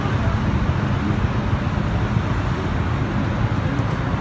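Road traffic noise at a city intersection: a steady low rumble of passing vehicles.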